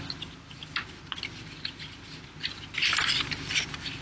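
Construction paper rustling and crackling as a folded, cut-out sheet is unfolded and handled: faint, sparse crinkles, busiest in the last second and a half.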